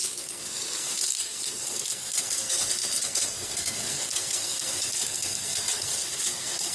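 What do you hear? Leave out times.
Metal Beyblade top spinning on a large plastic dish, a steady whirring scrape broken by frequent rattling clicks as it skids and knocks across the surface.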